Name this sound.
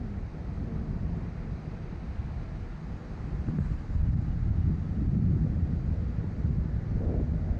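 wind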